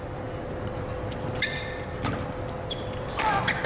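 A badminton rally: rackets striking the shuttlecock in sharp single hits, with short squeaks of players' shoes on the court floor, the hits coming closer together near the end.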